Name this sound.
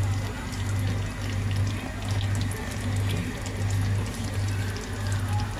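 simmering pan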